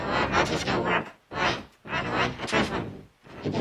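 A person's voice in several short phrases with brief pauses, stopping abruptly at the end.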